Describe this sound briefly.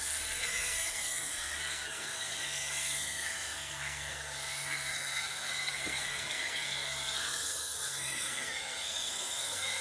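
Pressure washer running steadily, a motor whine under the hiss of an MJJC foam cannon spraying snow foam onto a car.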